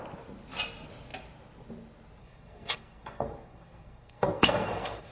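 Scattered clicks and metal knocks of a ratchet and wrench working the bolts of a steel motorcycle carrier as they are tightened, with a louder clatter near the end.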